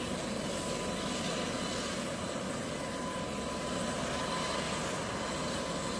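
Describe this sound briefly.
Helicopter on the pad after landing, its engines and rotor running: a steady high whine over a loud rushing noise that eases off gradually.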